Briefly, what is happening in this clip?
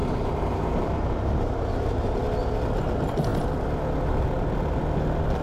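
Steady wind and road noise from a moving vehicle, with the engine's faint hum drifting slowly up and down in pitch.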